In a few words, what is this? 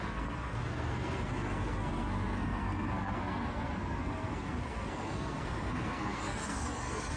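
car traffic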